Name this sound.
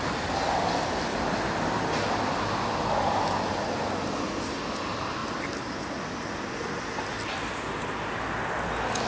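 traffic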